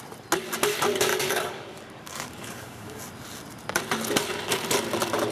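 A BMX bike hitting and clattering on concrete as the rider bails forward off a hang-5, the bars pushed down to the ground. Two sharp bangs about three seconds apart, each followed by a second or so of rattling and scraping.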